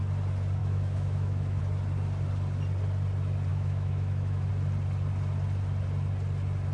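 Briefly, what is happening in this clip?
A boat's engine running steadily under way, a constant low drone that does not change.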